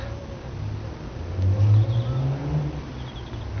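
A low engine hum that grows louder and rises in pitch in the middle, with faint outdoor background.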